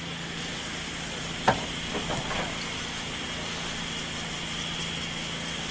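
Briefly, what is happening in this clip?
Floured fish fillets frying in olive oil in a hot pan, a steady sizzle.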